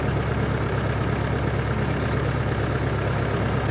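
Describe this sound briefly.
A Cessna 140's four-cylinder, horizontally opposed engine and propeller running at a steady speed, a constant loud drone with no change in pitch.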